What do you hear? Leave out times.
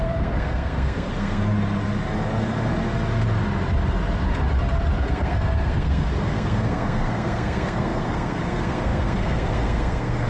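A four-wheel drive's engine running under load while an electric winch hauls it up a steep muddy bank.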